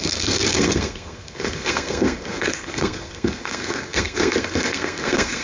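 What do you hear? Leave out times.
A cardboard parcel being opened by hand: packing tape tearing, box flaps pulled open and packing material inside crinkling and rustling in irregular bursts.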